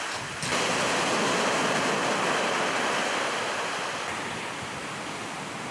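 Sea waves breaking and washing up a shingle beach: a surge of surf about half a second in that slowly dies away.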